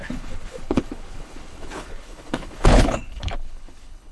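Ford Transit van's driver door slammed shut about two and a half seconds in, after a few lighter knocks of someone climbing into the seat. A low engine hum runs underneath.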